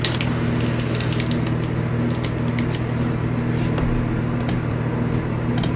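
Steady low hum of a running fan in the room, with a few light clicks scattered through it.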